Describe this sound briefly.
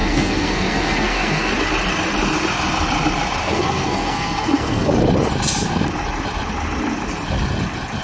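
ScotRail diesel multiple unit pulling away, its engine running steadily and gradually fading as it moves off.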